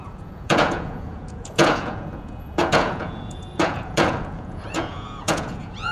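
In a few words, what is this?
wood chopping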